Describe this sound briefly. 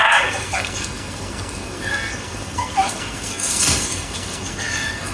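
Newborn puppies whimpering and squealing.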